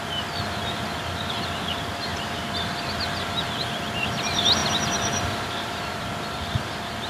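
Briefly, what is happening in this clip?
Songbirds calling and singing on and off.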